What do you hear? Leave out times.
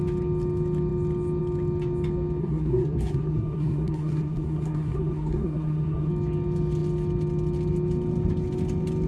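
Steady drone inside an Airbus A319's passenger cabin, from the idling engines and air conditioning: a low rumble with several constant hum tones.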